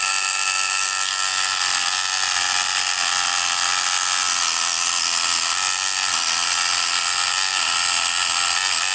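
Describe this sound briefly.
Homemade scroll saw driven by a 12 V DC 775 motor running steadily, its fine blade reciprocating as it cuts a curve through thin plywood, a fast, even buzzing whine.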